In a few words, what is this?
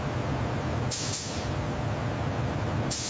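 spray gun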